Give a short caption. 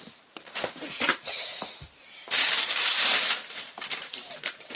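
Paper crinkling and rustling as presents are unwrapped.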